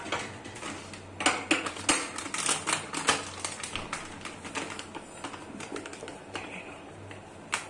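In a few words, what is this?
kitchen utensils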